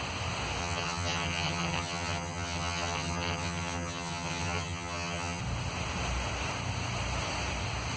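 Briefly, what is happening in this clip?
Steady heavy rain falling, with a low rumble of wind on the microphone.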